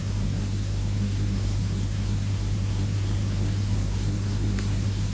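Steady low drone of propeller aircraft engines, an even hum that does not change in pitch or loudness.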